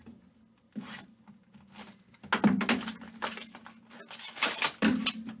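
Foil wrapper and packaging of a trading-card box being handled and torn open: a string of short, irregular crinkles and rips, over a faint steady hum.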